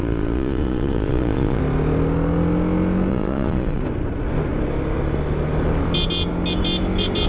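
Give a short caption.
Motorcycle engine pulling through the gears while riding, with wind rushing past.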